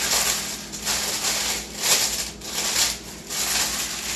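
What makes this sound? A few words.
plastic packaging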